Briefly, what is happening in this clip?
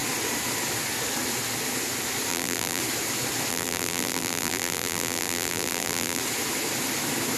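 Water spilling from a stone-wall spout into a small pool, with the pool water churning: a steady, even rush and splash of falling water.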